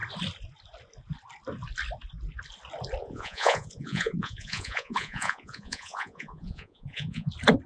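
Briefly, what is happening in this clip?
Small waves lapping and splashing against a kayak's hull in irregular short splashes.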